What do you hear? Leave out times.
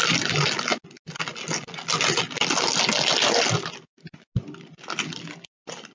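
Clear plastic bag crinkling and rustling as it is pulled open and its contents handled.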